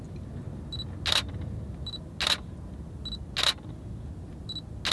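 DSLR camera taking a quick series of photos: five sharp shutter clicks about a second apart. Each of the last four is preceded by a short high beep, the camera's focus-confirmation beep.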